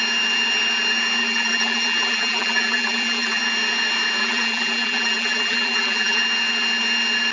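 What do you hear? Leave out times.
Laguna 1836 wood lathe running at speed with a steady motor whine.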